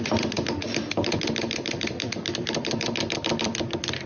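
Rapid, even metallic clicking, about ten clicks a second, as a grader transmission shaft is turned by hand inside its stack of gears. It stops abruptly at the end, over a steady low hum.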